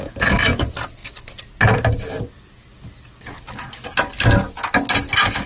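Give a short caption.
Ribbon-cable plugs being pulled out of DIP IC sockets on a circuit board by hand: a string of irregular plastic clicks and knocks with rubbing between them.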